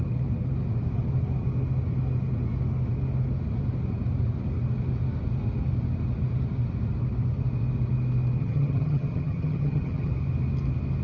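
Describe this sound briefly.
ATR 72-600 turboprop engines running during ground taxi, heard from inside the cabin: a steady, loud low drone with a faint high whine over it.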